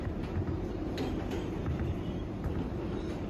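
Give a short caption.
R188 subway train running between stations: a steady low rumble and hum, with irregular clacks from the wheels on the track.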